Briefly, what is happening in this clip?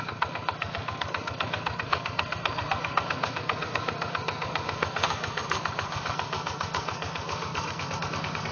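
Yanmar Bromo Pro two-wheel hand tractor's single-cylinder diesel engine chugging with an even beat as it works a flooded paddy field. It grows louder as the tractor passes close.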